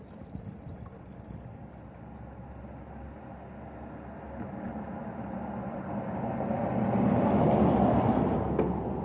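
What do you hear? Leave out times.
Water being poured into a car radiator.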